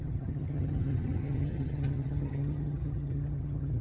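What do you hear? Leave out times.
A car driving along a road: a steady low rumble of engine and tyres on the road.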